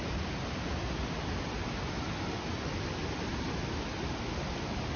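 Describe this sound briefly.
Waterfalls.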